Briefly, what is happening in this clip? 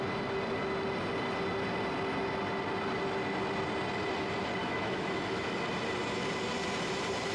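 Shinkansen train moving along the platform: a steady rush of wheels and air under a constant electric whine.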